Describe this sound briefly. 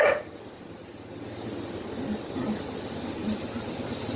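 Aspin dog barking in play.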